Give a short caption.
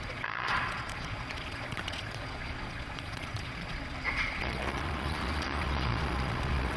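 Steady low hum and noise of a stationary JNR EF64 electric locomotive standing in its depot.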